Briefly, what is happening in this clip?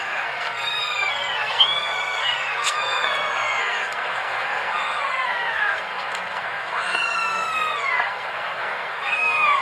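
Kitten mewing.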